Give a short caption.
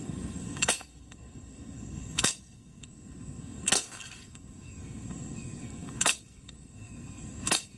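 Beretta Elite II CO2 BB pistol fired in slow single shots.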